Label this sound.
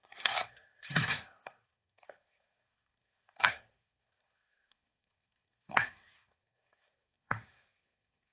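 stacking cups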